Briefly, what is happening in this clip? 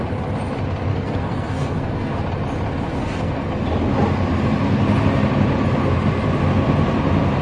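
Cabin sound of a NABI 40-SFW transit bus, its Cummins ISL9 diesel engine running steadily.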